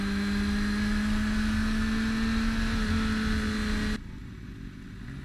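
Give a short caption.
Sport motorcycle engine running under way with a rushing wind noise, its pitch steady and slowly climbing.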